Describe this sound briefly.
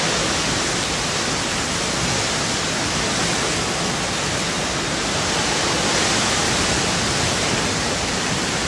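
Heavy typhoon rain and wind, a steady, even downpour noise.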